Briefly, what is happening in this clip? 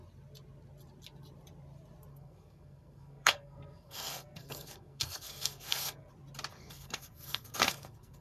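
Irregular clicks and taps of art supplies being picked up and put down in a plastic art-set tray, with a drawing tool scratching on paper in between. A low steady hum runs underneath.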